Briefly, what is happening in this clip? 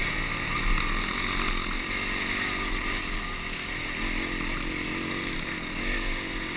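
Honda CRF250X's single-cylinder four-stroke engine running under way on a dirt trail, its revs rising and falling as the rider works the throttle.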